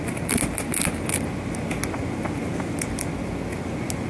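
A pet mouse gnawing a crunchy treat stick: a quick run of crisp little crunches about half a second to one and a half seconds in, then a few faint ticks.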